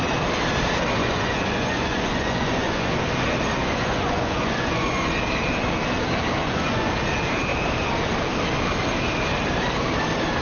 Soundscapes > Indoors
Field recording in the garage of a catamaran ferry as it approaches a port. Engine noise and people can be heard.